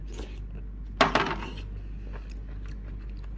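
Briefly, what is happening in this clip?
A person slurping and chewing blanched geoduck meat straight from the shell.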